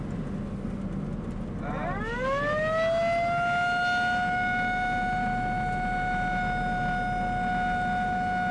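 Outdoor tornado warning siren winding up about one and a half seconds in, its pitch climbing within a second and then holding one loud steady tone, over the low rumble of a vehicle.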